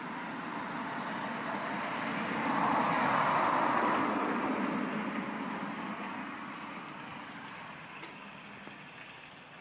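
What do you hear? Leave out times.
A vehicle passing on a wet road.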